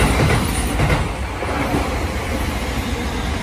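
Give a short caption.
Keikyu electric trains running through the station.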